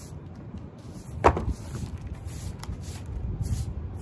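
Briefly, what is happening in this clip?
Steady low city rumble, with light rustling and clicking from hands working on flowering plants.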